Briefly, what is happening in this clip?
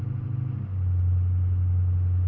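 Ford Super Duty pickup truck driving, heard from inside the cab.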